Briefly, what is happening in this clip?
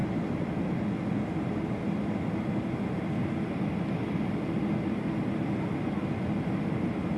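Steady cabin noise inside a Boeing 737 airliner on descent: a low, even rumble of engines and airflow that does not change.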